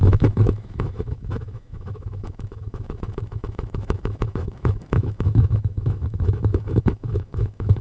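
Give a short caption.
Fingertips scratching and rubbing directly on a microphone's perforated grille: dense scratchy strokes over a deep handling rumble.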